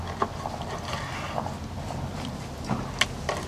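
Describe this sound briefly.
A knife cutting liver on a wooden cutting board, with scattered taps of the blade on the board.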